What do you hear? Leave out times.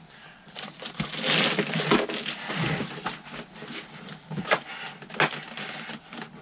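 Plastic packaging wrap crinkling and rustling as foam-packed model aircraft parts are handled, with sharp clicks and taps scattered throughout.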